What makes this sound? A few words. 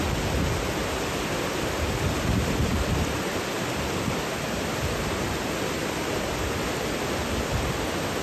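water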